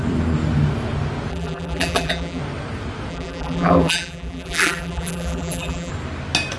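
Metal spoon and fork clinking and scraping against ceramic plates and a serving bowl as food is served and cut. Several sharp clinks, some ringing briefly. The loudest clatter comes about three and a half seconds in.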